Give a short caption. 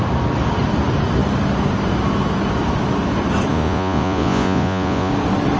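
E4 series double-deck Shinkansen pulling out of the platform.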